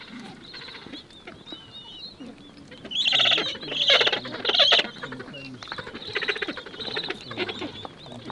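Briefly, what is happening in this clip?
Gentoo penguin colony calling.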